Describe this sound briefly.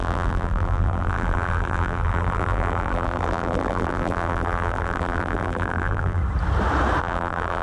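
Small sea waves breaking and washing up a sloping concrete seawall.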